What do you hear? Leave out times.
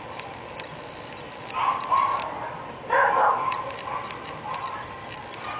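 Dogs barking in short bursts.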